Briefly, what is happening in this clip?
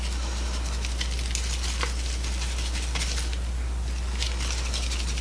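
Paper seasoning packet crinkling in short, faint bursts now and then as dry ranch seasoning mix is shaken out of it, over a steady low hum.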